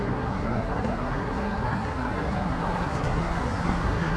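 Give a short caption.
Bentley Bentayga SUV's engine running as it drives slowly away, over steady street traffic noise.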